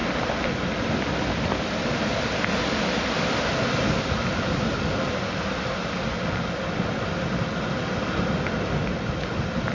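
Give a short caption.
Car driving along a road: steady engine and tyre noise, the engine note drifting slightly up and down.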